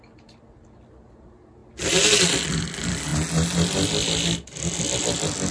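Die-cast HO scale Varney SW7 model locomotive running on the track, its motor and gears giving a loud, grinding buzz with a steady hum. The buzz starts about one and a half seconds in and drops out for a moment near the middle. Its freshly cleaned and oiled mechanism is still noisy.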